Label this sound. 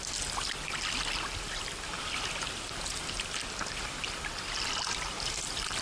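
paddle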